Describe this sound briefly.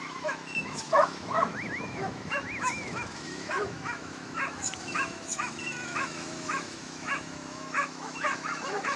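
Dogs barking and yipping repeatedly in short, sharp, high calls at an irregular pace.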